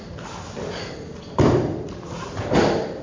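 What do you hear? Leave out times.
Karate kata performed barefoot on foam mats: a run of short, sharp swishing strokes.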